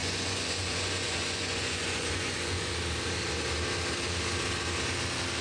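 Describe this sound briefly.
Lavor single-phase 3 hp hot-and-cold pressure washer running at working pressure: a steady motor-and-pump hum with the hiss of the water jet from the lance on brick paving.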